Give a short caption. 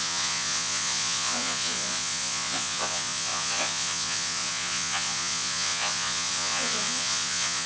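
Beef slices and onion rings sizzling in a large black pan.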